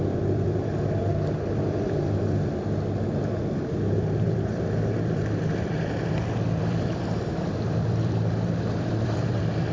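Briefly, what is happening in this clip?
An engine running steadily with a deep hum.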